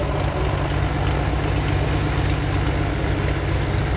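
Van's Aircraft RV-7 light aircraft's piston engine and propeller running steadily at low taxi power.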